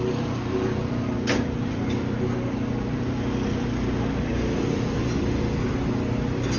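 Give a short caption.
Road traffic noise.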